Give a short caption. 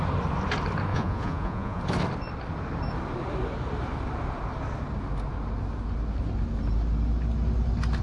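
City street traffic heard from a moving bicycle: cars passing and a steady low engine hum.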